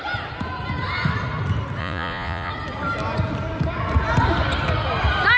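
Players' trainers thudding on a wooden sports-hall floor while voices carry in the echoing hall, then sharp high-pitched squeaks near the end.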